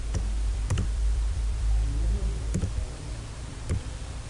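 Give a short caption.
Computer mouse button clicking: about eight single clicks, irregularly spaced, over a low steady hum.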